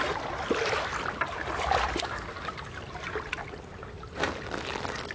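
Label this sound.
water splashing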